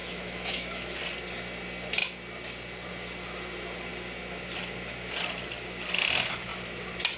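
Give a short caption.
Industrial overlock sewing machine humming steadily, with a few sharp clicks and rustles as the fabric is handled at the presser foot.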